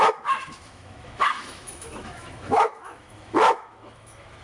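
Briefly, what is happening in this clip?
Several small dogs barking and yipping over and over in short, sharp calls as they play.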